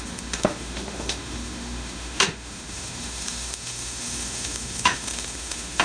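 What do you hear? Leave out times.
Chopped onion sizzling and frying in a little oil in a nonstick saucepan as it is sautéed, a steady hiss broken now and then by sharp clicks and knocks.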